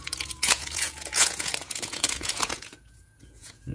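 A Pokémon Shining Fates booster pack's foil wrapper being torn open and crinkled by hand. There is a quick run of sharp rips and crackles over the first three seconds, then it goes quieter as the cards come out.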